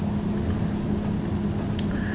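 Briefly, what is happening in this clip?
A steady low hum.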